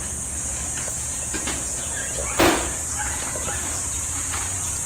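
Insects, crickets or cicadas, chirring in a steady high-pitched drone. A single short knock sounds about two and a half seconds in.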